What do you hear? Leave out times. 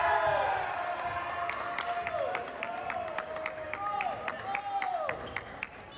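Volleyball players shouting and cheering in a gym, with a run of quick claps and several sharp bounces of the volleyball on the hardwood court, echoing in the hall.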